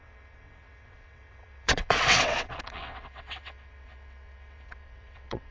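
Steady electrical mains hum, broken about two seconds in by a sudden loud burst of noise that dies away over about a second, followed by a few faint clicks.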